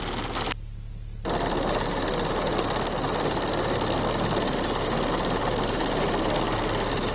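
Steady, fast mechanical rattle of a small motor-driven mechanism over a low steady hum; the rattle drops away for under a second about half a second in, then runs on evenly.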